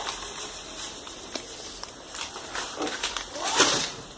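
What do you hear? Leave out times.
A plastic bag of flour crinkling as it is handled and poured, with a few short rustles and scrapes.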